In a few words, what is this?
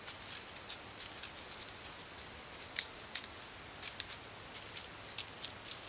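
deer footsteps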